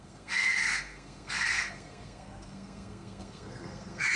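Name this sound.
crow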